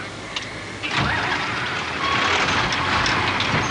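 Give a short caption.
Log skidder's diesel engine.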